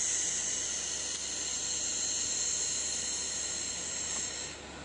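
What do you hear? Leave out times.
1000 W handheld laser cleaning a weld seam on metal sheet.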